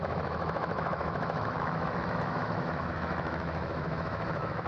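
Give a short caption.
Aircraft noise.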